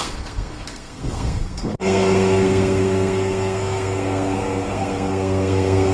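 A few irregular knocks and clatter, then, after a sudden cut about one and a half seconds in, an engine running steadily at an even pitch.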